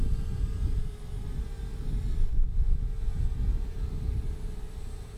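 A DJI Spark quadcopter's steady propeller hum, under a louder irregular low rumble.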